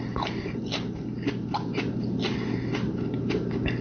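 A person chewing a large, juicy Reaper Bonnet hot pepper pod (a Carolina Reaper x Scotch Bonnet cross) with the mouth closed: faint, irregular wet clicks and squishes of the flesh being worked in the mouth.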